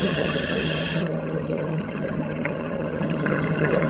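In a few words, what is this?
scuba regulator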